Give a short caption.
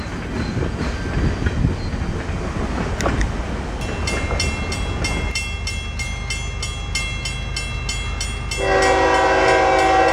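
CSX diesel locomotive horn sounding the grade-crossing signal, long, long, short, long, as the train approaches a road crossing.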